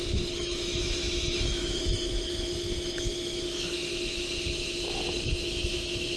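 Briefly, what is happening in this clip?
A steady low hum with a fainter high hiss above it, broken by irregular low thumps.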